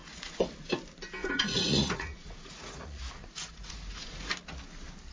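Metal clinking and scraping at the open firebox of a manual solid-fuel boiler as the fire is stoked: a few sharp clinks and a louder scrape about one and a half seconds in.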